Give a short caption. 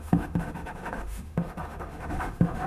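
A pen scratching across paper as words are handwritten: quick, irregular strokes in a steady run.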